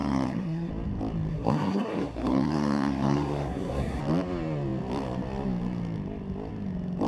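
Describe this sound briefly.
Kawasaki KX 250F's four-stroke single-cylinder engine revving up and dropping off again and again as the dirt bike is ridden around a motocross track, heard from a camera mounted on the bike.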